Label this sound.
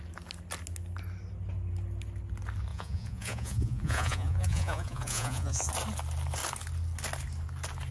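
car door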